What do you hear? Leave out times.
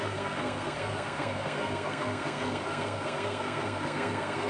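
Siemens Siwamat 7163 iQ washing machine running with its drum turning: a steady motor hum with a slow, regular throb.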